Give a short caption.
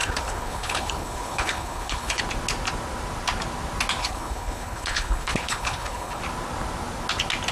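A computer keyboard being typed on: faint key clicks in short, uneven runs with pauses between them.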